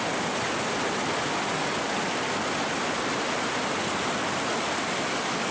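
River rapids rushing: a steady, loud wash of white water tumbling over rocks.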